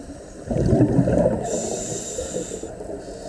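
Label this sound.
scuba regulator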